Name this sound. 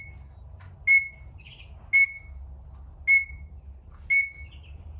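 parrot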